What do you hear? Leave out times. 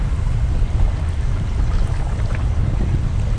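Wind buffeting the microphone on open water: a steady, loud low rumble.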